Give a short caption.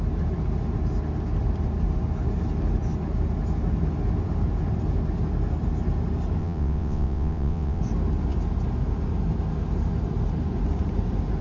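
Steady low road and engine rumble inside the cab of a Kia Bongo III Coach campervan cruising on a highway.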